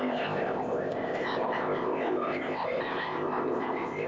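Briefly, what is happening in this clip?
Several people talking over one another: continuous overlapping chatter.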